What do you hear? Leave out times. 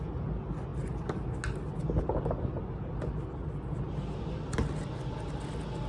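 A paperback manga volume handled by hand.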